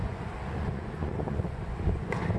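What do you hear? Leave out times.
Spectators talking around a tennis court.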